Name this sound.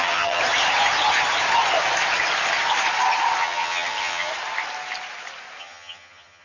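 applause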